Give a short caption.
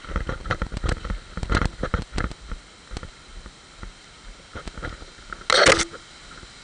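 Mountain bike rattling and clattering over a rough forest trail and wooden steps.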